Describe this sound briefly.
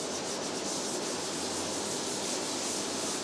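Whiteboard eraser wiping across a whiteboard: a steady, fairly quiet rubbing made of repeated wiping strokes.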